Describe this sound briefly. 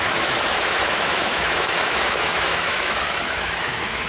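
Chicken pieces frying in hot oil in a disco plow-disc pan.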